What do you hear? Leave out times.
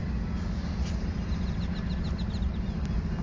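BNSF intermodal freight train rolling past at a grade crossing: a steady low rumble of wheels on rail.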